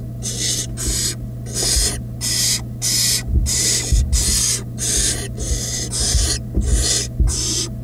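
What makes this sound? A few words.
barn owl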